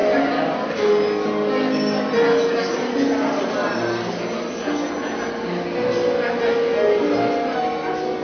Café Slavia, Old Town, Prague-Prague, Czech Republic - Café Slavia, Prague